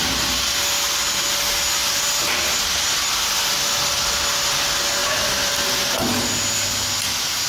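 Semi-automatic wire folding labeling machine running with a steady hiss and a faint steady whine. Three sharp mechanical clicks break through, the loudest a little over five and a half seconds in, as the machine folds an adhesive flag label onto a cable.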